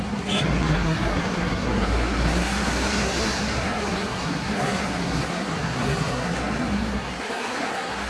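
Engine and road noise heard from inside a moving car in city traffic: a steady low hum under an even rush, the low hum briefly dropping away about seven and a half seconds in.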